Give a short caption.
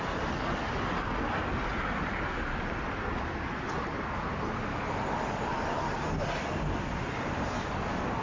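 Steady road traffic noise from cars passing on a wide avenue, tyres hissing on the wet, slushy road.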